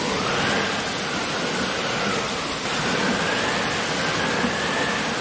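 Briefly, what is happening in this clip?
Steady rain noise, even and unbroken.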